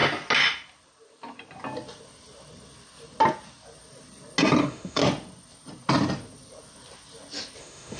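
Kitchen clatter: about half a dozen separate knocks and clunks as cookware is handled and a lidded pan is set down on the stove burner.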